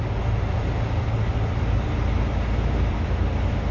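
Steady low drone of a semi truck's engine and road noise, heard inside the cab while driving.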